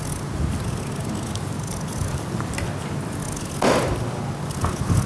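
Knife and chicken breast on a plastic cutting board: one sharp knock on the board about three and a half seconds in, then a few lighter knocks near the end.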